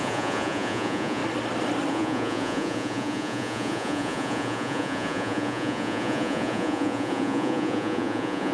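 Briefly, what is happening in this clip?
Class 221 Voyager diesel-electric unit passing, its underfloor diesel engines running over the noise of the wheels on the rails.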